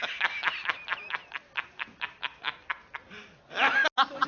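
A man laughing hard in a rapid, staccato run of short "ha" bursts, about six a second, fading as it goes, then a louder burst of laughter that cuts off suddenly near the end.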